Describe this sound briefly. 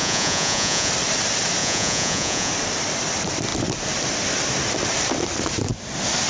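Heavy storm surf breaking on a rocky shore: a steady, loud rush of churning water.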